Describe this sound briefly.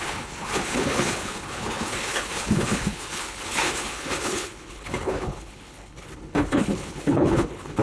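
Packaging being handled: a plastic bag rustling and a cardboard box and polystyrene packing pieces rubbing and scraping.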